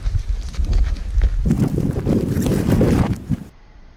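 Wind rumbling on a helmet camera's microphone, with crunching and scraping of snow and clicks of ski poles as the climber scrambles on the slope. A louder, rougher scraping stretch in the middle stops abruptly.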